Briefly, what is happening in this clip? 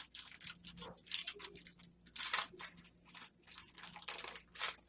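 Trading card pack being torn open and its wrapper crinkled while the cards are handled.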